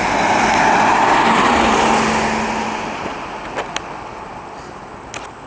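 A car passing close by on the road: tyre and engine noise swells to a peak about one and a half seconds in, then fades away.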